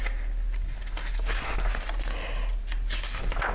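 Paper pages of a printed booklet being turned and handled: a run of rustles and crinkles with a few sharper flicks of the sheets.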